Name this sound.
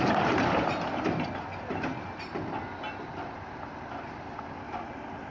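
tanker trailer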